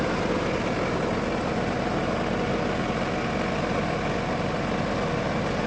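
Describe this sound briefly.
Sonalika DI-750 III tractor's diesel engine running steadily while the hydraulics tip a loaded trolley.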